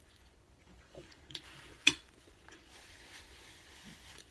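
A metal fork clinks sharply down onto a plate about two seconds in, followed by the soft rustle of a paper napkin wiping a mouth.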